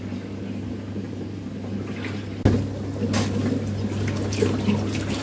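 Running water over a steady low electric hum, with a single sharp knock about halfway through.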